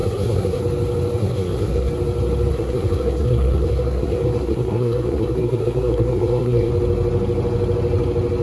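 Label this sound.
washing machine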